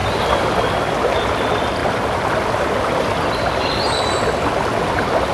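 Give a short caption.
Steady rushing of running water, even and unbroken.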